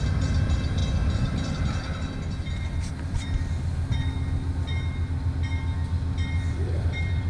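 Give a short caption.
Amtrak GE P40DC diesel locomotive running as the train pulls away.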